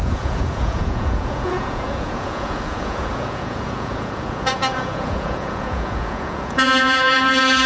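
Diesel lorry engines rumbling steadily as a convoy of trucks crawls past. A brief double toot of a horn comes about four and a half seconds in, then a louder single truck horn blast of just over a second about six and a half seconds in.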